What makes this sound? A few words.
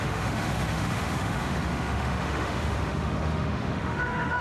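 street traffic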